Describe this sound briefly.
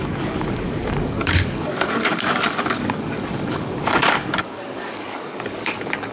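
Shop background noise with scattered clicks, knocks and rustles as small packaged items, a toothpaste tube and toothbrushes, are handled and put into a plastic shopping basket.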